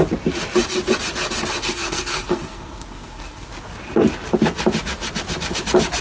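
Clear paste wax being buffed by hand on a stained wooden box: quick, even rubbing strokes over the wood, easing off for a moment in the middle. A sharp knock about four seconds in and a lighter one near the end.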